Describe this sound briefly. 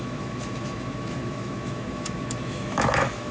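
Screws being taken out of the plastic back housing of an MEI TRC-6512 coin changer: a few faint clicks and handling knocks over a steady hum with a faint high tone.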